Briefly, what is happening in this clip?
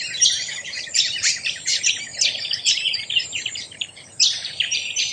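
A chorus of many birds chirping and twittering at once, an unbroken stream of quick, high calls.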